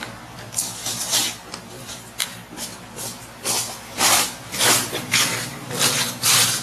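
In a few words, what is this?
dry leaves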